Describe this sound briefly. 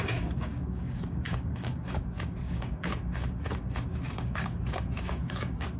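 A deck of tarot cards shuffled by hand.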